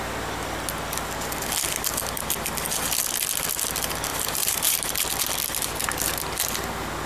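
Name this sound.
tissue paper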